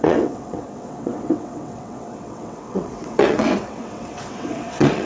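Hands handling a shotgun microphone, its cable with a RODE VXLR minijack-to-XLR adapter, and a plastic camera handle on a table: about five separate plastic knocks and clicks with soft rubbing between them. The loudest knocks come about three and a half seconds in and again at about five seconds.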